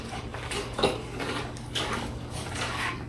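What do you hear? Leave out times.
Several people chewing and smacking their lips while eating, with scattered soft clicks of forks against plates and bowls, over a steady low hum.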